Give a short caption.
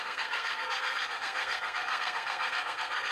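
O-gauge model steam locomotive and its train of flat cars running along three-rail track.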